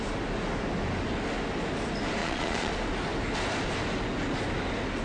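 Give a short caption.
New York City subway car running at speed, heard from inside the car.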